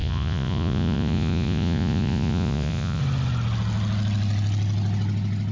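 1969 AMC Rebel's 290 V8 revving hard for a one-wheel-peel burnout, spinning a rear tire. The revs climb over the first second, hold for about two seconds, then drop back to a steady lower run.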